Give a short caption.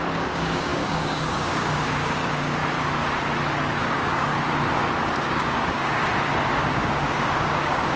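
Boeing 737-800's CFM56-7B jet engines, a steady rushing sound as it comes in to land and touches down.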